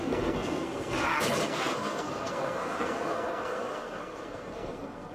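Semi-trailer truck crashing on the road: a hit right at the start, then a continuous rough scraping and grinding clatter, loudest about one to one and a half seconds in and easing off toward the end.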